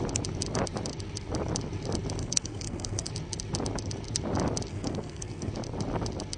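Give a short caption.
Riding a road bike: steady wind noise on the microphone and tyre noise on the road, with frequent short clicks and rattles from the bike.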